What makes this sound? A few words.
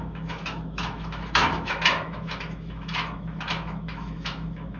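wrench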